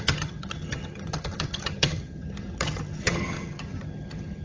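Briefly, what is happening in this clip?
Computer keyboard clicking as text is typed.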